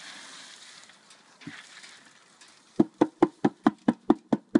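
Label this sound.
pouring seeds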